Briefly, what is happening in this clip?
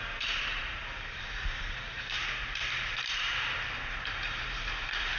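Ice hockey play in an echoing rink: half a dozen sharp clacks of sticks and puck striking ice, boards and glass.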